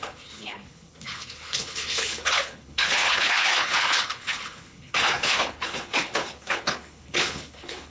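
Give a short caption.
Rigid cardboard Saint Laurent shoe box being handled: its lid and sides knock, scrape and click again and again.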